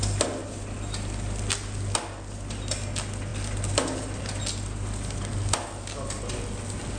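Powder sachet packing machine running: a steady low motor hum with repeated sharp clacks, about one every half second to second, as the foil sachet strip is fed out.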